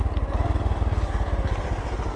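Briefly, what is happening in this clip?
Geared motorcycle engine running while riding.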